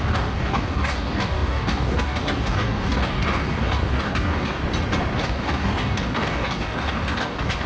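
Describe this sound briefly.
Freight train cars rolling past at speed, their wheels clicking steadily over the joints of jointed rail: a continuous clickety-clack over a steady rumble.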